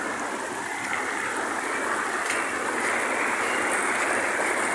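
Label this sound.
running water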